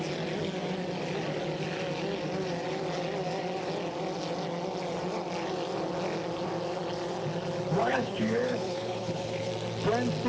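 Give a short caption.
Racing hydroplane engines droning steadily at speed, heard across the water, the pitch holding fairly level.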